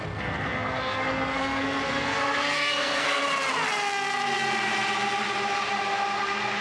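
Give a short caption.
Matra MS670's 3-litre V12 racing engine running hard after a brief silent gap.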